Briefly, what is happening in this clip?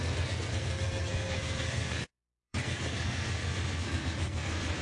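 Passenger cars of a passing train rolling by close at speed: steady rumble and rush of steel wheels on the rails.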